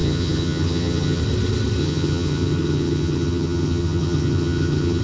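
Union Pacific diesel locomotive passing close by, its engine running with a steady heavy rumble and a faint high whine over it.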